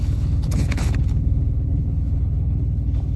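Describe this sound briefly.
Steady low rumble of an idling diesel truck engine.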